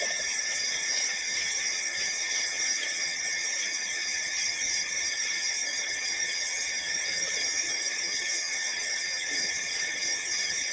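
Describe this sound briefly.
Dense, steady high-pitched chorus of night insects, shrilling without a break.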